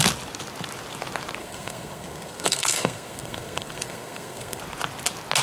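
Dead conifer branches snapping as they are broken off a tree by hand: three dry cracks, the middle one the loudest and splintering over a fraction of a second.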